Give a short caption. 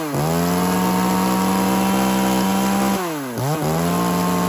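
A 34cc Makita top-handle chainsaw's two-stroke engine is held at full throttle on a test run and runs smoothly.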